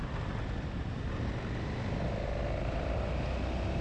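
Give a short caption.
KTM 1290 Super Adventure motorcycle at road speed, heard as heavy wind noise on the microphone with the V-twin engine running underneath.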